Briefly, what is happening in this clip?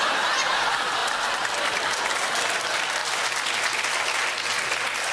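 Studio audience laughing and applauding, a sustained wave that comes in suddenly and holds steady throughout.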